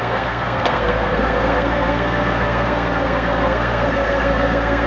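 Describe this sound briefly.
Scania R580's V8 diesel running steadily to power the Epsilon M12Z timber crane, with a steady whine from the crane's hydraulics over the engine.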